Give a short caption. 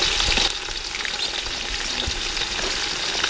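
Sliced shallots frying in hot oil in an aluminium pot: a steady sizzle full of fine crackles.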